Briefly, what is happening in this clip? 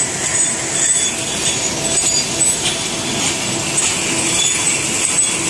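Automatic napkin folding, printing and cutlery-wrapping machine running: a steady, rapid mechanical clatter with a thin, high whine on top.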